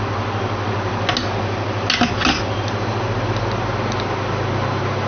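Hot air rework station's blower running with a steady hum and an even rush of air. A few sharp clicks break in, two just over a second in and three more close together about two seconds in.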